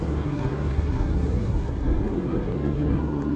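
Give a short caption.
An engine running steadily at idle, a low even drone that holds one pitch throughout, with a few brief fainter sounds over it late on.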